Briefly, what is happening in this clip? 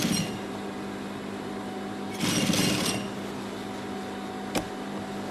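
Gemsy industrial lockstitch sewing machine with its motor humming steadily.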